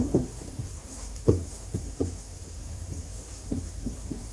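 Marker writing on a whiteboard: a quiet series of short, irregular strokes and taps as letters are drawn, the firmest stroke about one and a half seconds in.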